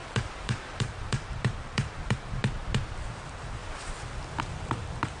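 Sharp wood-on-wood knocks, about three a second: a wooden tent peg being driven into the ground with a wooden club. The knocks come in two runs, with a pause of about a second and a half in the middle.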